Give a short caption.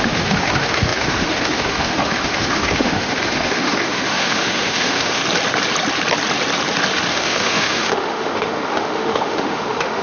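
Stream water rushing and splashing over rocks, a steady wash whose level and tone change suddenly a few times.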